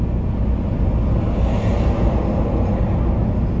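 A semi-truck pulling a trailer drives past close by, its noise swelling and then fading over a couple of seconds. It is heard from inside a parked truck's cab over a steady low hum.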